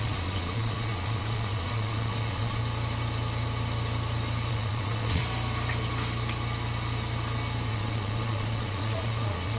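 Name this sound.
hum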